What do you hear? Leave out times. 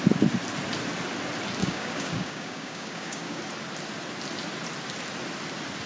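Heavy typhoon rain.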